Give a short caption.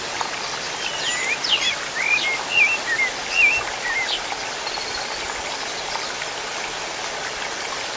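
Shallow river stream trickling over rocks, a steady rushing wash, with scattered short high chirps.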